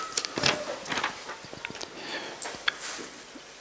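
Low-level room sound with scattered soft rustles and short small clicks and knocks, the noise of people shifting and handling things.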